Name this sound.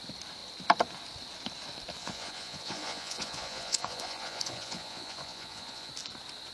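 horse hooves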